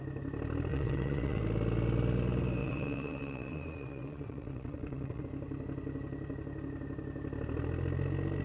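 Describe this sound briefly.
A motor starts suddenly and runs steadily.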